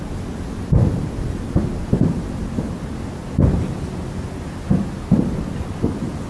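Aerial fireworks shells bursting at a distance: a series of dull booms and thuds, about eight of them at uneven spacing, the loudest about three and a half seconds in, each trailing off in a short echo.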